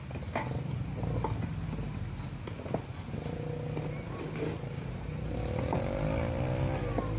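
Sharp metal clicks as the iron frames of the climbing shoes grip and step up an areca palm trunk, over a steady low engine hum. Near the end, a pitched sound wavers up and down.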